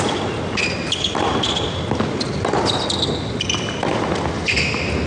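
Tennis rally on an indoor hard court: sharp racket-on-ball hits and ball bounces roughly a second apart, with short high shoe squeaks between them over a low crowd murmur.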